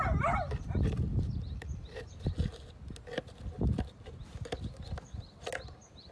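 Small clicks and knocks as fingers tap and pry at the metal lid tab of a surströmming tin resting on a brick. A short pitched call is heard at the start and another at the very end.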